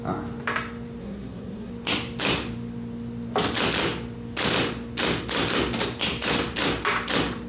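Typewriter keys struck by hand: a few scattered strokes, then an uneven run of quicker keystrokes over the second half, over a faint steady hum.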